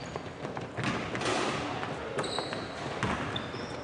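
Basketball bouncing on a hardwood gym floor a few times, with short high sneaker squeaks and running footsteps, all echoing in a large hall.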